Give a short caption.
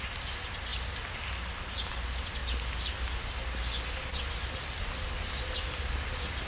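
Large land snail rasping at a piece of chocolate.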